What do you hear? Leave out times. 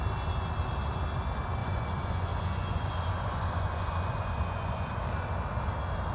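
Twin-motor radio-controlled model OV-10 Bronco throttling up for takeoff.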